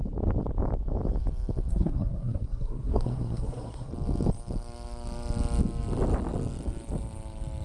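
RC model airplane's 26cc engine, converted to run on nitro (glow) fuel, running steadily in flight overhead, its tone coming through clearly from about three seconds in. Heavy wind rumble and buffeting on the microphone sits under it throughout.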